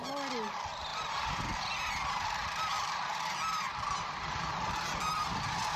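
Large flock of sandhill cranes calling together: a dense, steady chorus of many overlapping calls.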